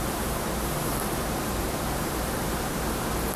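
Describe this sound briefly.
Fingertip tracing and lightly scratching along the raised weave of a textured fabric, faint soft rustles over a steady background hiss and low hum.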